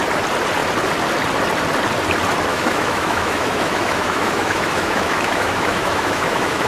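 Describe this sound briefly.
River water flowing past, a steady, even rush of moving water.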